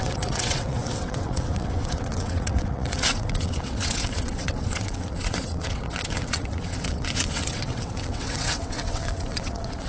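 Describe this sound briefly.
Irregular crackling and scraping with scattered sharp clicks, from a bag of patching mix being mixed with water in a bucket, over a steady low hum.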